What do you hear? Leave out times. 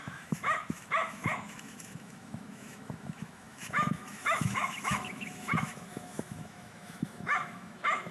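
A dog barking over and over, short barks coming in quick runs of two or three.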